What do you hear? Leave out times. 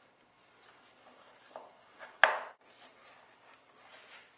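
Wooden frame pieces and small hand tools being handled on a workbench: scattered sharp knocks and clicks with some rubbing between them.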